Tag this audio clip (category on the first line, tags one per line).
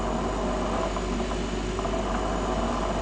Sound effects > Other mechanisms, engines, machines
Machine
low-frequency
Working
refrigerator